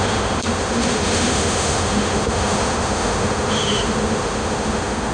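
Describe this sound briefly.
Honeybees buzzing at an open hive: a steady, slightly wavering hum of many bees.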